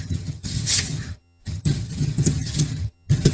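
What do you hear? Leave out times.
Typing on a computer keyboard: a quick, uneven run of key clicks with a few short pauses.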